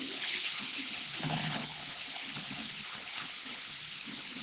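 Grated beetroot sizzling in hot ghee in a frying pan, a steady hiss that gets a little louder about half a second in.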